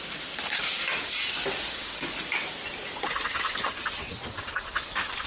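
Wood fire crackling under a pot with a light hiss. About halfway through, a run of small clicks and taps follows as garlic cloves are peeled and broken on a stone grinding slab.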